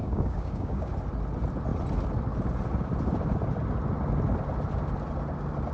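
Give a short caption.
Safari vehicle driving across rough grassland: a steady low rumble of engine and tyres, with some wind on the microphone.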